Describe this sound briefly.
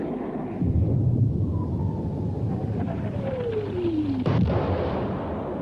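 Steady jet aircraft noise.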